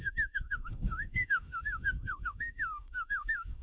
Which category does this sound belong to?
Sound effects > Human sounds and actions